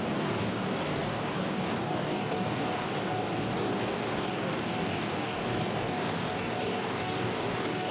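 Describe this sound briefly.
Small garden tractor engines running steadily as a line of ride-on garden tractors drives slowly past, several engines sounding together.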